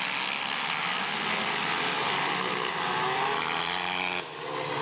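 Several motocross dirt bikes racing on a dirt track, their engines revving hard together, with a short drop in the noise about four and a half seconds in.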